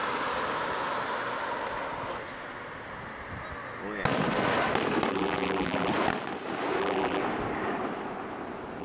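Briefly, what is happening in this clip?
Aerial fireworks shells bursting.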